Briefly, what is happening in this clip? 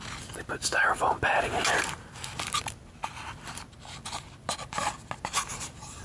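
Small cardboard box and its packing being handled up close.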